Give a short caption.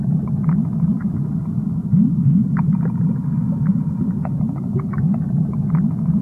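Low, steady underwater rumble of an aquarium, full of small bubbling blips and faint ticks.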